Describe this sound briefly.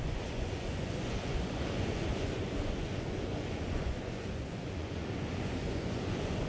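Storm wind buffeting the microphone in gusts over the rush of a rough, breaking sea.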